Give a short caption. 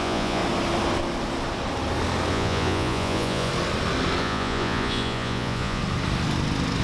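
Road traffic noise: a steady rumble of vehicle engines running and passing, with a low engine hum.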